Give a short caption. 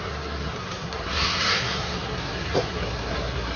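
A heavy diesel machine's engine running with its reversing alarm beeping in a steady, evenly spaced series.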